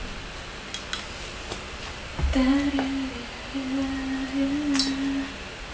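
A person humming one low held note that wavers slightly, with a short break, for about three seconds. A sharp click at the very start, a knock about two and a half seconds in and a click near five seconds come from light handling at the table.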